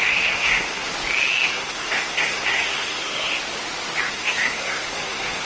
levada leading north from Funchal - frogs 2
another take on the omnipresent, croaking frogs during the levada walk towards Monte. stream flow going in a very intricate way.